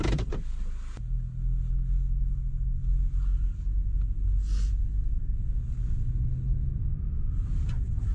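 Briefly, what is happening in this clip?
A car driving with its engine running, a steady low drone.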